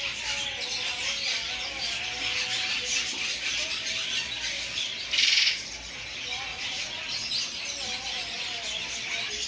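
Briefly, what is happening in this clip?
A dense chorus of many small birds chirping and squawking without pause, with a few lower gliding calls.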